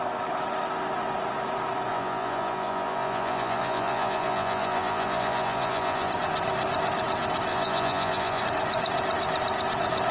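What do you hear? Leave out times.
Vertical milling machine running, its worn end mill cutting a hex flat on a steel hydraulic fitting.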